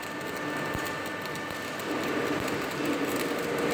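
MIG welding arc hissing and crackling steadily while tack-welding steel plates into an H-beam, with three short sharp clicks in the first few seconds.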